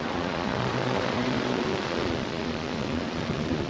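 Steady outdoor city background noise: an even hiss with a faint low hum running under it.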